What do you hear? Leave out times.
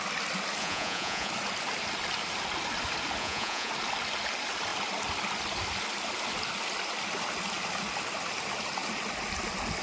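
Steady rush of flowing stream water.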